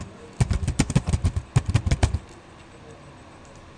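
Computer keyboard typing: a quick run of loud keystrokes that stops about two and a half seconds in.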